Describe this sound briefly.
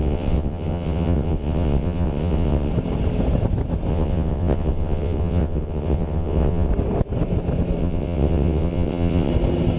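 Suzuki V-Strom motorcycle engine running on the move, heard from a helmet-mounted camera with wind rushing over the microphone; the engine note steps between steady pitches.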